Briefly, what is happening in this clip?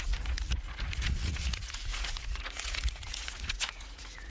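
Irregular rustling, crackling and bumping close to the microphone over a low rumble, as someone moves and handles things right beside the camera.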